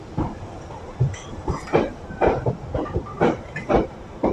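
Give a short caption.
Bakerloo line 1972 Mark 2 Stock tube train rolling past.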